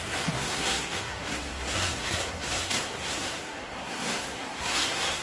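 Plastic courier mailer bag crinkling and rustling in irregular bursts as it is torn open and the box inside is pulled out.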